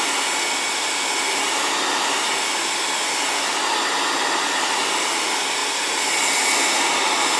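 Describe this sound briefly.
Heat gun blowing hot air steadily to shrink heat-shrink tubing onto a bicycle seatpost.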